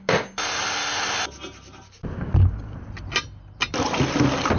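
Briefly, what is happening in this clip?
A cut-together run of short workshop tool noises: scraping and rasping sounds and a power tool running, each stopping abruptly.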